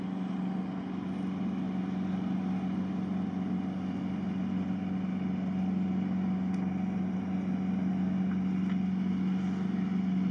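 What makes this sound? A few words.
boat engine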